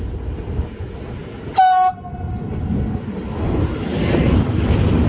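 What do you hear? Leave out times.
Freight train's electric locomotive sounds its horn.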